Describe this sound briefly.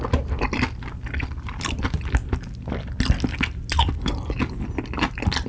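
Close-miked eating sounds: loud, irregular crunching and chewing, with chopsticks scraping a bowl, as curry rice wrapped in laver is eaten.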